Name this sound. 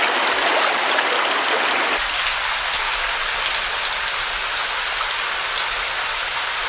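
stream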